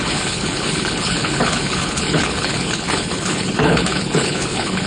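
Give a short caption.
Potatoes and eggs sizzling in a frying pan while a wooden spoon stirs them.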